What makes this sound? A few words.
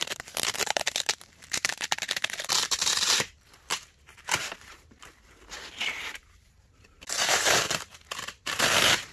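packaging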